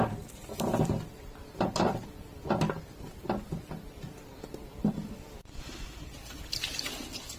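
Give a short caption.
Vegetables set down one by one into a metal basin, about six dull knocks with a short ring.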